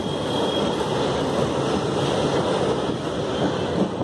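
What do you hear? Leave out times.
Loaded bogie flat wagons of a freight train carrying steel rails rolling past: a steady rumble of steel wheels on the track.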